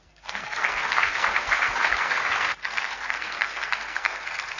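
Audience applauding, the clapping starting about half a second in; a little after halfway it drops off abruptly and carries on more softly.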